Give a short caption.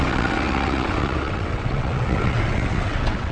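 Diesel engine of a New Holland utility tractor running steadily close by, as it tows a small square baler.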